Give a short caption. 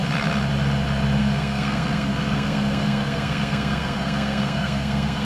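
Single-engine light aircraft's piston engine and propeller in cruise flight, heard inside the cabin as a loud, steady drone.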